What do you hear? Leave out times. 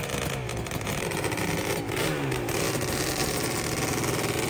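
A motor vehicle's engine running on the move.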